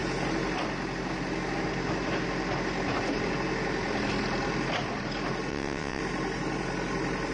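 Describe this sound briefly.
Diesel engine of a Terex backhoe loader running steadily under load as the backhoe digs.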